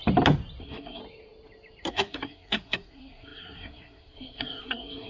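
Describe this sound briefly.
Cordless drill boring a bolt hole through a pine canoe yoke, its motor whining at a steady pitch.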